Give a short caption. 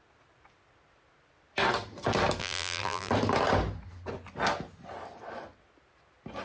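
Handling noise: plastic accessories (a 12V car-socket power adapter with its coiled cord and a 20V battery pack) being picked up, knocked together and set down on a wooden table, in irregular bunches of clatter and knocks with quiet gaps between.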